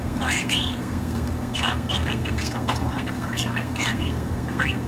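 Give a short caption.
A pet budgerigar chattering in short, scattered chirps and squeaks, with the recording played backwards.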